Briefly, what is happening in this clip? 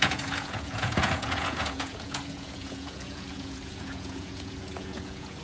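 Harbour water sloshing and splashing around small wooden boats as one is hauled alongside another.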